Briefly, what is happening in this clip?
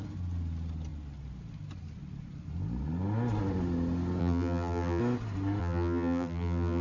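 Nissan 240SX's CA18DET turbocharged four-cylinder engine revving hard under drift driving.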